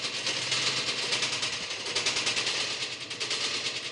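A fast, even rattle of sharp clicks, about a dozen a second, like machine-gun fire, over a low steady hum; it dies away at the end.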